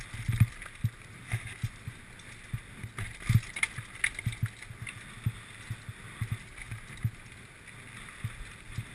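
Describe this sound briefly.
Mountain bike riding fast down a dirt singletrack: tyres rumbling and hissing over the dirt, with frequent irregular knocks and rattles as the bike bounces over bumps.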